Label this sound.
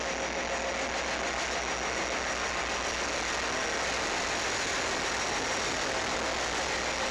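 diesel locomotive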